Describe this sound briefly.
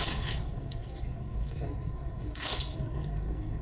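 Metal ladle clinking and scraping against a metal wok while squash stew and broth are scooped out into a serving dish. There are a few sharp clinks.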